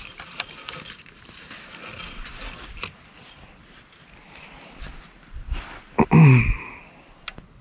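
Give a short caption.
Steady high-pitched drone of insects.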